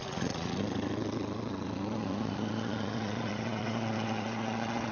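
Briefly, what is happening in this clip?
Heavy trucks' diesel engines droning at steady highway speed, close by, with a thin high whistle gliding up and down.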